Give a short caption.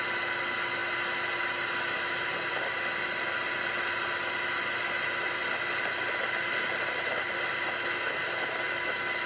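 Steady aircraft engine noise with several constant whining tones over an even rush, unchanging throughout.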